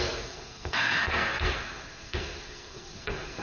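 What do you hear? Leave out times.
Chalk writing on a chalkboard: a run of sharp, irregular taps as the letters are struck out.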